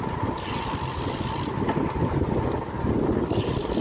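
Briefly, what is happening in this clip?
Wind buffeting a phone's microphone while riding a bicycle: an uneven, gusting rumble, with a thin steady tone underneath.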